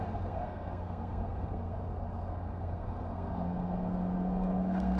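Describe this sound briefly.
BMW M Roadster's straight-six engine running at a steady cruise, with road and wind noise coming into the open cabin.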